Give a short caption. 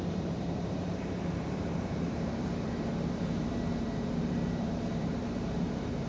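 Mercedes-Benz Actros 1844 truck's V6 diesel engine running steadily while the truck is under way, heard from inside the cab.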